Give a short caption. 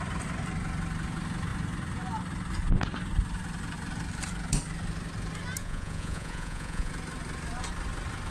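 An engine running steadily at idle, with faint voices in the first part.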